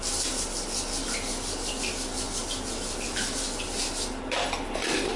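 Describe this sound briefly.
Epsom salt crystals being taken from a jar and scattered into bathwater.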